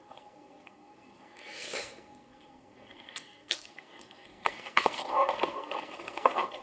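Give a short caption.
Metal fork scraping and clicking against an aluminium foil takeaway tray while chow mein noodles are picked up, with close-up chewing of the noodles.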